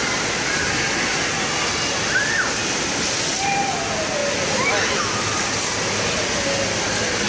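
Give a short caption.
Steady rush of running and splashing water from a children's water play area, with scattered voices and shouts of people in the background.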